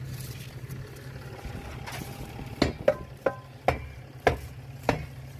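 About six sharp knocks, spaced roughly half a second to a second apart, over a steady low hum.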